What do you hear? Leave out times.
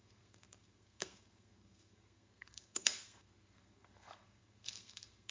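A few sharp clicks as small plastic cosmetic containers are handled and opened.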